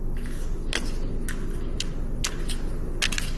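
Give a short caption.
Scattered light plastic clicks and taps, about a dozen over the stretch, from a Tagry X08 earbud charging case being handled: its lid worked and the earbuds lifted out and set back in.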